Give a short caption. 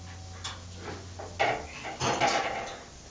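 Heavy steel lid of a Yoder flattop charcoal grill being opened.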